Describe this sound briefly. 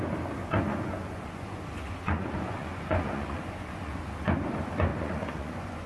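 Distant aerial firework shells bursting with sharp bangs at uneven intervals.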